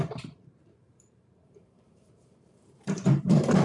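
Handling noises from a craft table: a few brief knocks and rustles just after the start, then a louder cluster of knocks and clatter near the end.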